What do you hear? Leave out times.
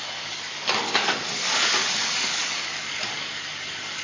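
Coffee bean granule packing machine running, with a steady motor hum.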